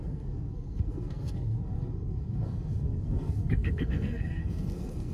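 Low steady rumble of an automatic tunnel car wash, heard from inside the car's cabin, with a brief high buzzing rattle about three and a half seconds in.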